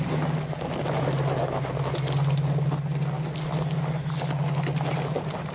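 Off-road vehicle engine running steadily at crawling speed, with gravel and rocks crunching and clicking under the tyres.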